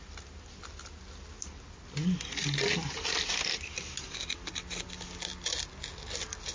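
A metal pick scraping and chipping at crumbly clay and rock around an embedded stone: scattered scratches and small clicks, with a busier burst of scraping from about one and a half to three and a half seconds in.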